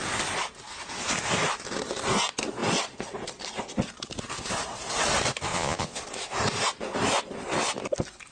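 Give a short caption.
Soft, powdery freezer frost bitten and chewed close to a clip-on microphone: dense, continuous crunching and scraping, one bite after another.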